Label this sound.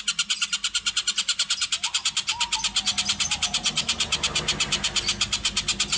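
dollarbird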